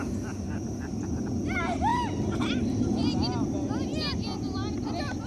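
A run of short, excited high-pitched vocal cries from about two seconds in, each rising and falling in pitch, over a steady low rumble and a steady high drone in the background.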